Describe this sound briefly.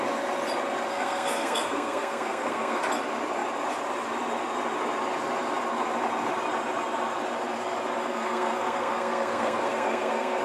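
TV-4 "Shkolnik" school lathe running steadily, a continuous machine hum with several held whining tones.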